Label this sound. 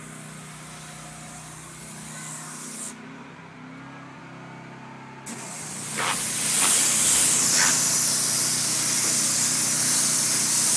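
compressor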